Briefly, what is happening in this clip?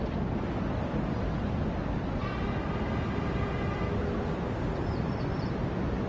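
Outdoor park ambience.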